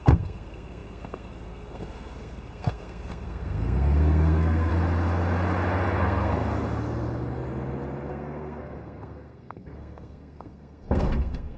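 A car drives past: its engine sound swells in about a third of the way through, holds a steady hum, then fades away. A sharp knock comes near the start and a brief clatter near the end.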